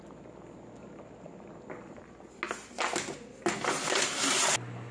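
Disposable aluminium foil pan crinkling and scraping against a wire oven rack as it is handled. A few sharp crackles come about two and a half seconds in, then about a second of loud, dense crinkling. A steady low hum starts near the end.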